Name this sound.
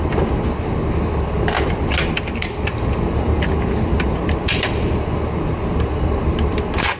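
rifle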